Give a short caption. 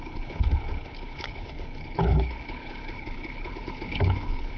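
KTM enduro dirt bike engine revving up and down over and over as it is ridden slowly over rough ground, with several sharp knocks as the bike bumps over the trail.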